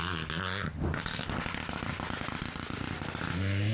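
Rally car on a gravel stage: engine revving hard, then about a second in a rapid, dense crackling for a couple of seconds, and the engine revs up again near the end.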